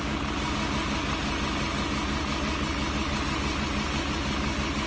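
Concrete mixer-pump machine's engine running steadily: a loud, even drone with a fast low pulse.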